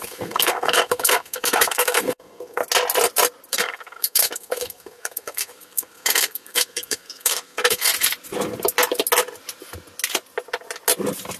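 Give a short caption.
Spring clamps being taken off glued wooden parts and set down on a table.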